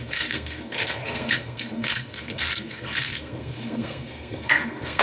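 Seasoning rattling in a shaker as it is shaken over meat in quick rhythmic bursts, about three or four a second, stopping a little past halfway; two sharper clicks follow near the end.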